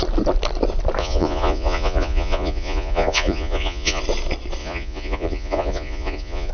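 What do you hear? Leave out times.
Close-miked biting into and chewing a stacked double cheeseburger with lettuce, tomato and sauce: a steady run of many small mouth clicks and chews.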